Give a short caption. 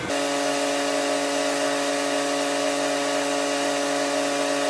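Laser cutting machine running as it cuts gaskets.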